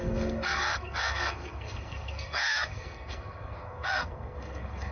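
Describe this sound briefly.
Australian magpie giving short, harsh calls, about eight of them, several in quick pairs.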